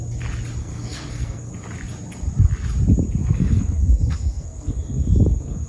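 Footsteps and handling bumps on a handheld camera: a faint steady hum at first, then irregular low thuds from about two seconds in as the person walks.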